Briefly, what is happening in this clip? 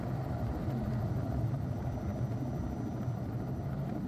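Helicopter in flight, heard from inside the cabin: steady engine and rotor noise with a fast low thrum from the rotor blades.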